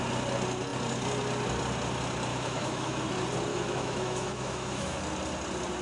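Garbage truck's diesel engine running steadily close by, a low, even mechanical drone.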